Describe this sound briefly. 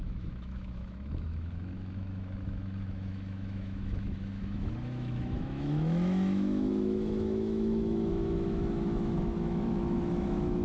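Bass boat's outboard motor running.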